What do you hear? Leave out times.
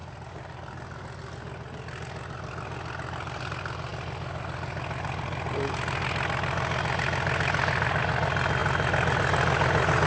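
Diesel locomotive hauling a train of coaches, its engine working under power and growing steadily louder as it approaches.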